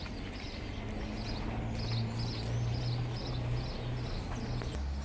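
A bird calling over and over in short, evenly spaced chirps, about three a second, over a steady low hum.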